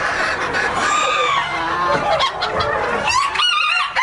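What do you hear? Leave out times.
A flock of Mille Fleur Old English Game bantam chickens clucking and cackling without pause, with bantam roosters crowing again and again over the top.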